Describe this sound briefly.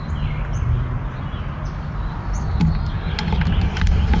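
Outdoor ambience.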